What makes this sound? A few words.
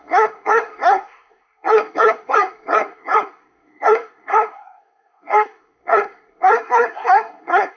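dog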